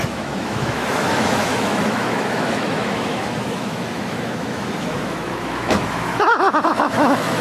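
Street traffic: a passing car's noise swells about a second in and slowly fades. A brief voice is heard near the end.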